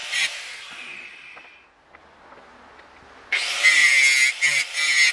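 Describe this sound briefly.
An angle grinder cutting steel in three separate bursts, each trailing off as the disc spins down.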